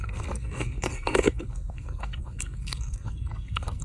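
A baby monkey biting and chewing fresh strawberries: irregular wet, crunchy bites and mouth sounds, the loudest about one and a half seconds in, over a steady low rumble.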